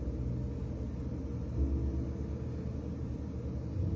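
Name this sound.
motor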